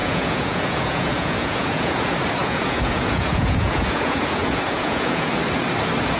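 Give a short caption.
Floodwater rushing steadily, an even, unbroken rush of fast-flowing water.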